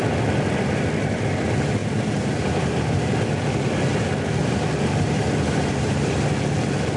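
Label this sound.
aircraft engine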